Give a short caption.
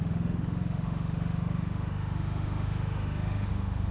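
A 1943 Royal Enfield WD/CO's 350cc overhead-valve single-cylinder engine running under way.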